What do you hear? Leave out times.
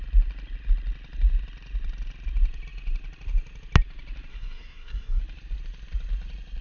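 Two-stroke gas stick edger idling with a throbbing, uneven beat.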